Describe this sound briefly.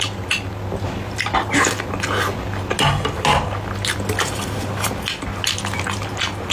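Close-miked eating of saucy instant fire noodles and boiled eggs: chopsticks clicking against ceramic plates, wet chewing and short sucking sounds.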